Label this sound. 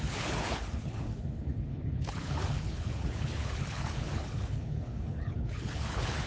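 water waves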